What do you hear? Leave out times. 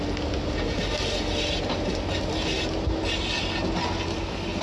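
Vehicle rolling over a rough logging road.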